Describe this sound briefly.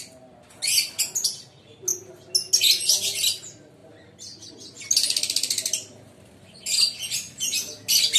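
Lovebirds chattering.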